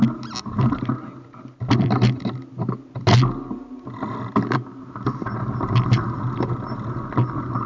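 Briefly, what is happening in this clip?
Mountain bike riding over a dirt and gravel trail: tyres rumbling and the bike rattling, heard from a camera mounted on the bike or rider.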